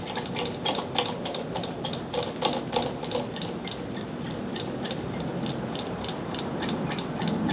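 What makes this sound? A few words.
brake lever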